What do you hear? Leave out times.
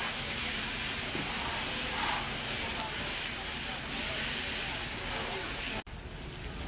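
Steady loud hiss of a fire hose's water jet spraying into burning trees and brush.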